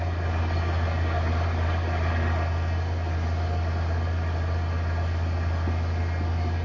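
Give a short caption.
Caterpillar 225 hydraulic excavator's diesel engine running steadily as the machine digs.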